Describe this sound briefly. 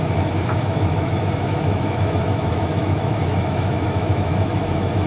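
Steady mechanical hum of a kitchen fan running, with several held tones over a soft whirr and no change in speed.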